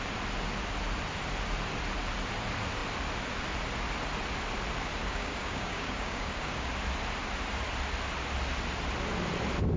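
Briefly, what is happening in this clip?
Heavy rain hissing steadily.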